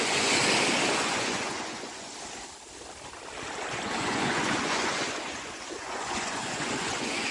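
Small Mediterranean waves washing in and breaking in foam on a sandy shore. The surf swells and eases twice, about four seconds apart. Wind rumbles on the microphone underneath.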